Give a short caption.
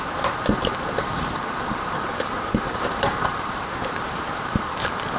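Cardstock being pressed down and handled on a tabletop: scattered soft clicks and taps.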